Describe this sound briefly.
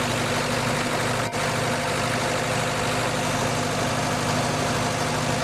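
Willys CJ6 engine running just after start-up and driving the PTO winch in gear.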